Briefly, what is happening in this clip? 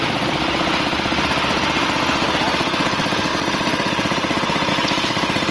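Small single-cylinder engine running steadily at a constant speed, belt-driving a brass plunger pressure-washer pump.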